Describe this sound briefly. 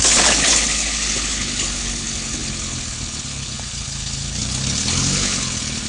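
Suzuki Samurai rock crawler's engine labouring under load as it crawls up a boulder.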